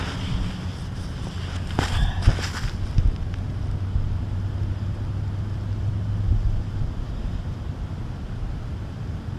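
Wind buffeting the microphone as a steady low rumble, with a few sharp knocks a little over one and a half seconds in.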